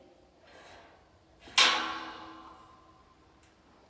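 Steel tube corral gate clanging shut against its metal post about two seconds in, one sharp clang with a metallic ring that fades over about a second and a half. A softer swishing scrape comes just before it.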